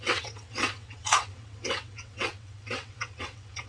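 A person chewing a mouthful of Doritos tortilla chips: short crunches about twice a second, the loudest about a second in, growing fainter near the end.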